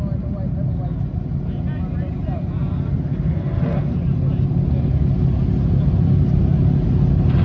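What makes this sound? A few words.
car burnout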